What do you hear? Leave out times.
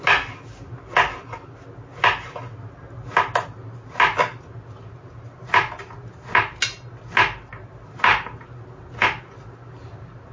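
Kitchen knife chopping tempeh on a plastic cutting board.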